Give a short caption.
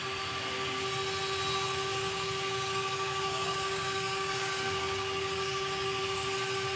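Twin spindles of a two-head stone CNC router carving stone slabs. A steady, unchanging motor whine runs over a continuous cutting noise.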